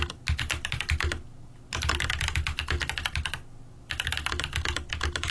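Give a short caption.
Touch-typing on an Angry Miao Cyberboard Xmas Special custom mechanical keyboard with Ethereal Panda tactile switches and GMK Noel keycaps, set on a deskmat.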